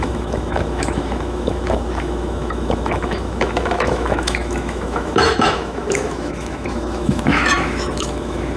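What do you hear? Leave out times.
Utensil clinking and scraping on a ceramic plate.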